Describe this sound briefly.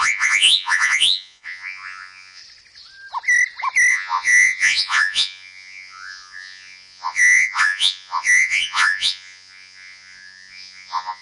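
White-rumped shama (murai batu) singing a lure (pikat) call.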